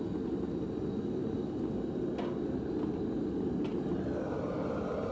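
Rabbit pieces deep-frying in a wok of hot oil, a steady bubbling and sizzling over the running noise of a commercial wok stove. A ladle clinks against the wok twice, and the sizzle turns brighter near the end as the wok is tipped to drain.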